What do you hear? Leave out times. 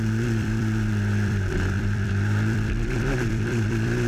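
Dirt bike engine running under load along a trail, its pitch climbing and dropping again and again as the bike speeds up and slows.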